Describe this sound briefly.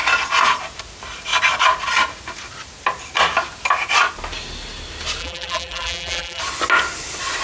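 Wooden scabbard core being shaped with a small hand tool: clusters of short rasping, scraping strokes on the wood. Occasional sharp knocks come from tools and the workpiece handled on the workbench.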